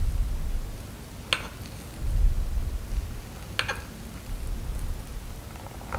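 A metal fork cutting down through soft yogurt cake and clinking against the ceramic plate three times, roughly two seconds apart, over a faint low room rumble.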